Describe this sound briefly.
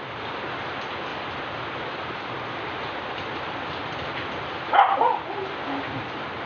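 Steady rain hiss.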